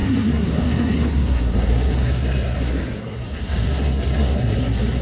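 The V8 of an XB Ford Falcon Mad Max Interceptor replica running through its side exhausts as the car rolls slowly forward, with a brief drop in level about three seconds in.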